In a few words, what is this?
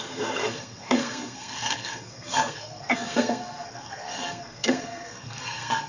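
spatula stirring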